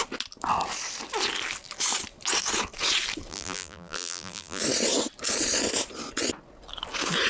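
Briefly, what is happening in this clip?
Close-miked eating sounds: repeated crunching bites into fried chicken coating, with chewing in between.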